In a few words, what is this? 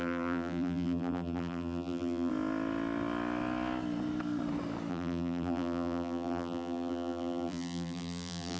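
motorcycle engine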